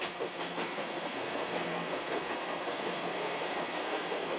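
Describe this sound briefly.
Freight train of tank cars rolling past, a steady loud rumble of steel wheels on rail, with stretches of rapid clickety-clack as the wheels cross rail joints.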